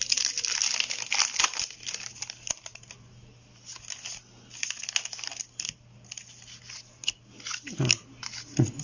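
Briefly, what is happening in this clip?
A foil booster-pack wrapper crinkling and tearing while trading cards are handled, in several rustling bursts.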